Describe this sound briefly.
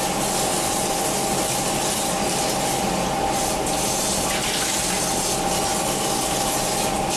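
Kitchen tap running steadily into a sink or pot, over a steady hum.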